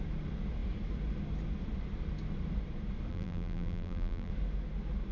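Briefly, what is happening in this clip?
Steady low rumble inside the cabin of a Boeing 737-800, its CFM56 turbofans running at idle thrust while the airliner taxis after landing.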